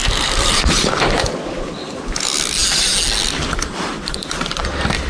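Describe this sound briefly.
Fishing reel's ratchet clicking irregularly, with knocks from the rod being handled, as a hooked carp takes line.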